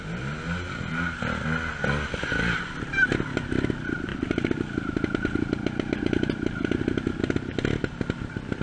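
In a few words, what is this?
motorcycle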